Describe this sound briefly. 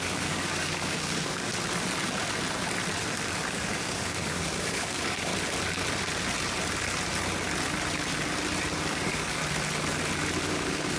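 Small stream of water spilling over rocks into a shallow pool, a steady, even babbling rush.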